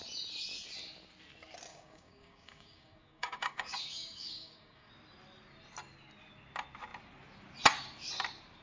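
Sharp metal clicks and short scrapes as the jack-socket nuts on an audio mixer's panel are turned by hand and gripped with pliers. There is a quick cluster of clicks about three seconds in, and the loudest single click comes near the end.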